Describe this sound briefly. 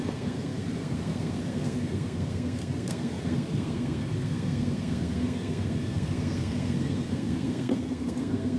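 A steady low rumble and hum in the background, with a few light clicks and taps as wooden craft sticks and a utility knife are handled on a cutting mat.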